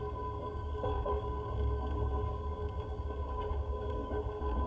porta westfalica - train sounds
train sounds recorded with contact mic
Porta Westfalica, Germany, 28 June 2010